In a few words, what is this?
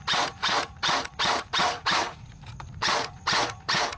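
airsoft gun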